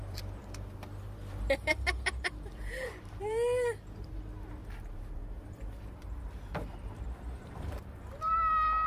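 A toddler's high-pitched wordless vocal sounds: a short rising-and-falling whine about three and a half seconds in, and a held squeal followed by another whine near the end. A few sharp taps come about two seconds in, over a steady low rumble.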